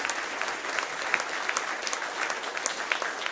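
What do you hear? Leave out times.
Audience applauding, steady hand-clapping that starts suddenly and carries on without a break.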